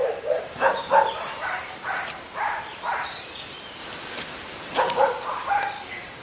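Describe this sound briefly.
A dog barking in several short bouts, with quiet gaps between them.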